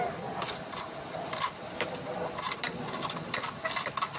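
Irregular metallic clicks and clinks of small steel hardware and frame parts being handled during assembly of a tow-behind broadcast spreader, a few of the clinks ringing briefly.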